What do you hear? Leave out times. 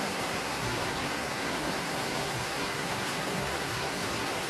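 Shallow rocky stream rushing steadily over stones and boulders, an even, unbroken water noise.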